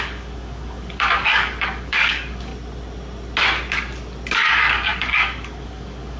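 Catfish fillets being lifted, turned and pressed into a cornmeal coating on a plastic tray: about five short scraping, rustling bursts, each under a second, with a faint steady hum underneath.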